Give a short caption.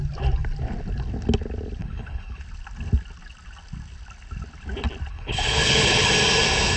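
Scuba diver breathing through a regulator underwater.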